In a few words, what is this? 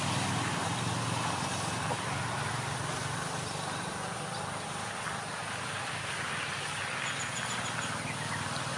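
engine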